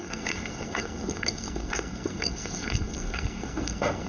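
A person chewing a mouthful of food with the mouth closed, close to the microphone. It comes as an irregular scatter of short, soft mouth clicks and snaps.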